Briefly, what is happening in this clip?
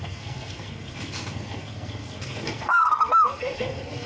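Zebra dove (perkutut) cooing.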